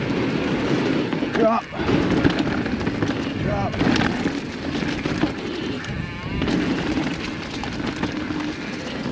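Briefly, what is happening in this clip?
Orbea Occam LT mountain bike ridden fast down a steep, rocky dirt trail: continuous tyre roar and rattling of the bike over rock and dirt, with wind buffeting the microphone.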